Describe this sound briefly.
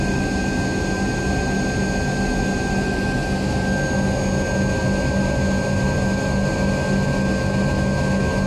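Steady drone heard in the cockpit of an Embraer E-Jet on the ground.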